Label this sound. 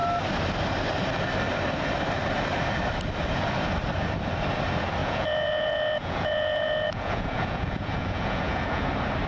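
freight train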